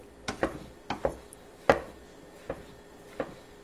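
Meat masher pushed down into boiled potatoes in a stainless steel pot, mashing them: a string of short, irregular knocks and squishes, roughly two a second, the strongest near the middle.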